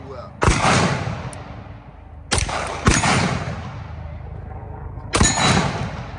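Gold-plated semi-automatic pistol fired four times at an unsteady pace, the middle two shots about half a second apart. Each shot trails off in echo.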